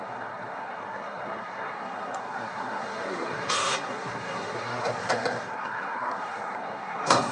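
A steady low rumble of background noise, with a brief click and short tone about three and a half seconds in. Near the end it changes abruptly to louder, uneven knocking and handling sounds.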